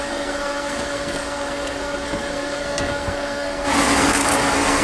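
A steady mechanical hum, then about four seconds in a loud rush of fan-blown air starts up and keeps going.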